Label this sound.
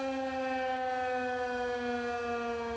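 warning siren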